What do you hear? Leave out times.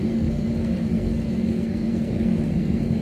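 Jet engines of an Airbus A320-family airliner heard from inside the cabin: a steady hum with a strong low tone as the plane rolls along the ground before takeoff.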